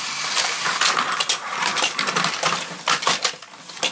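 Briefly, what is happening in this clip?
Plastic Hot Wheels Blasting Rig toy truck loaded with die-cast cars being handled.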